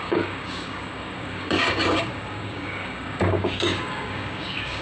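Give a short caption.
Steel ladle knocking and scraping against a stainless steel pot of cooked broken wheat: a few separate clinks and scrapes.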